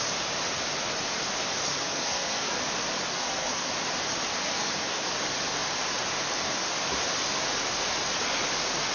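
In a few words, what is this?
rain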